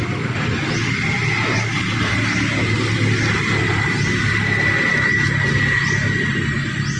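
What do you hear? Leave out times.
Outdoor woodland ambience.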